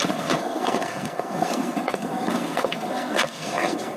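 Skateboard wheels rolling on concrete, with several sharp clacks of the board scattered through, the loudest about half a second in and between two and three and a half seconds in.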